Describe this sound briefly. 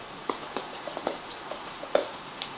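A puppy playing on a large plush toy and wooden floor: a scatter of sharp clicks, taps and soft rustles.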